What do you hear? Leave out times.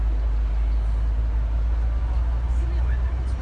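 London double-decker bus heard from inside its upper deck.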